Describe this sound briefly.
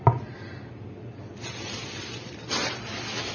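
Plastic cling film rustling and crinkling as it is pulled off and spread over a loaf pan of shaped bread dough to cover it for its rise.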